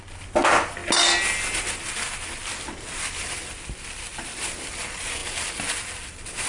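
A metal spoon clinks twice against a steel bowl while flour is scooped, the second strike ringing briefly; faint rustling follows.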